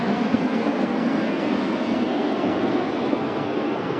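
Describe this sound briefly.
Jet noise from the MQ-4C Triton's turbofan engine as the aircraft rolls down the runway after landing: a steady rushing jet sound that slowly fades.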